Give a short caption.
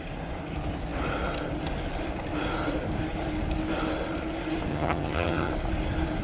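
Cyclocross bike being ridden hard over a rough course: a steady rolling and rattling noise from the tyres and bike, with wind on the microphone.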